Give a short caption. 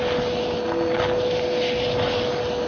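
Bagless upright vacuum cleaner running with a steady whine, its crevice tool sucking up a pile of confetti and sequins from carpet. Irregular crackling rattles come through as the pieces are drawn up the hose.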